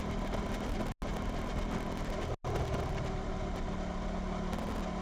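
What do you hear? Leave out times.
Honda VT250F's V-twin engine running on the road.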